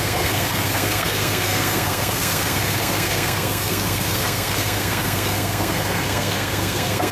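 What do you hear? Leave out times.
Chopped onions, peppers and blended carrot sizzling steadily in butter and olive oil in a stainless-steel pot while a wooden spoon stirs them.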